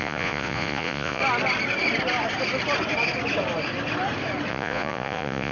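A large walking crowd, with many voices talking over one another in a steady babble.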